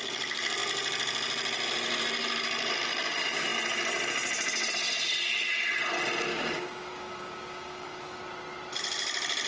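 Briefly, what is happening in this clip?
A negative-rake carbide scraper cutting the inside of a spinning epoxy resin and hardwood bowl blank on a lathe: a loud, steady scraping rasp as the bowl is hollowed out.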